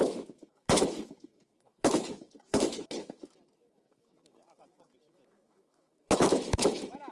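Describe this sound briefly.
Kalashnikov-pattern rifles firing single shots, each a sharp crack with a short echo, at uneven spacing.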